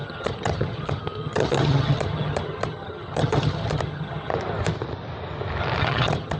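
Fireworks display: aerial shells bursting in a quick, irregular string of sharp bangs, some with crackle after them. Near the end a hiss swells up and ends in a loud bang.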